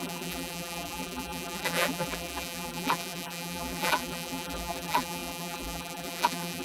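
Five sharp single clicks roughly a second apart, the first with a few softer clicks just after it, over a faint steady hum.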